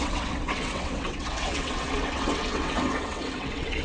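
Water running steadily from a flexible hose into a plastic bucket, filling it.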